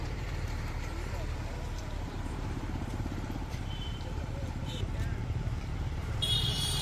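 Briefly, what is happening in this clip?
Road traffic with a motorcycle engine running close by, over a steady low rumble.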